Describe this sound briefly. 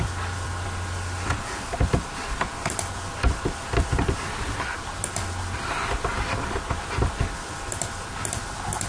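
Computer keyboard keys and mouse buttons clicking at irregular intervals as commands are entered.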